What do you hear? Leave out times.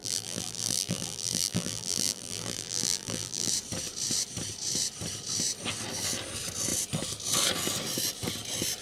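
Hobby servos of a small kneeless four-legged robot rapidly flapping its legs: a dense run of fast clicking and servo buzz, with the plastic feet tapping on the mat. A few separate knocks come first.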